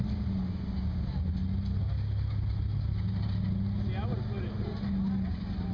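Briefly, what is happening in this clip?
Competition rock-crawler buggy's engine running throughout, its pitch and level rising and falling as it is throttled up and down while crawling over rocks.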